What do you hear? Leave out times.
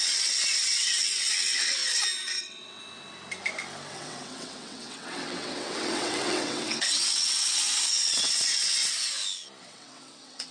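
Corded circular saw cutting wood while guided along a homemade track guide. It makes about five loud stretches of cutting.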